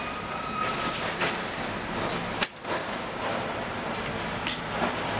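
Canon imageRUNNER 1435 photocopier starting up and running with a steady mechanical noise. A brief whine sounds in the first second, and a sharp click comes about two and a half seconds in.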